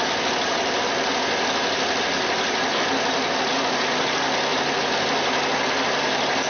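Campbell Hausfeld air compressor running on its freshly replaced capacitor, a steady loud mechanical drone; the new capacitor is failing and blows out moments later.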